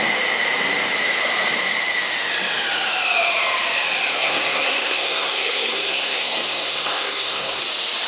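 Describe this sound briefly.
Toei 6300-series subway train braking into the station, its Mitsubishi GTO-VVVF inverter whining over the rush of the wheels.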